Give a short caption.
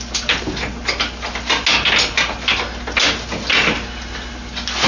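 Scattered knocks, clicks and clatter of a pipe clamp being set and tightened across a workbench top.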